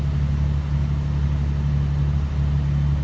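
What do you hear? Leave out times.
Boat engine running steadily underway, a constant low drone.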